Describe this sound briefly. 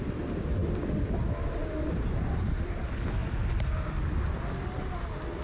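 Wind buffeting the microphone over a steady low rumble while riding a Onewheel XR on its Hoosier Slick tyre.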